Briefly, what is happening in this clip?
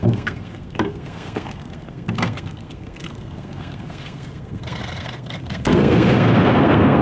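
Scattered sharp cracks of rifle fire.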